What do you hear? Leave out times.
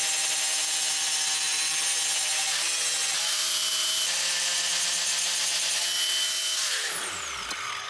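DeWalt 4-1/2-inch angle grinder running at full speed, its disc grinding the hardened steel of an old file, a steady whine over a grinding hiss.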